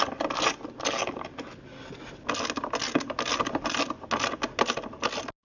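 Socket ratchet clicking in quick runs while backing out 10 mm bolts that hold a motorcycle's rear fender. There is a short lull about two seconds in, and the clicking stops shortly before the end.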